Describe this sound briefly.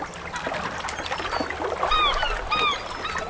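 Birds calling.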